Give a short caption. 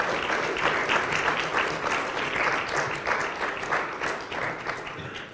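Audience applauding.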